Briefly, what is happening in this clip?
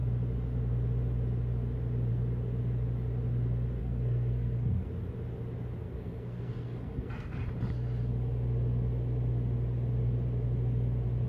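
Steady, loud, low-pitched mechanical hum, which the recordist takes for machine noise coming from a neighbouring apartment.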